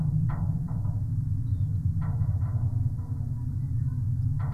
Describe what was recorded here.
fences on yacht. recorded with contact microphone